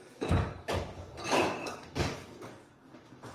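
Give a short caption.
Kitchen clatter as things are put away: a string of separate knocks and bumps of doors and drawers shutting.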